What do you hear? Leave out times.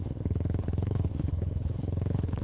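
Yamaha XSR 155's single-cylinder engine through a full-system aftermarket exhaust, running at trail speed under light, changing throttle.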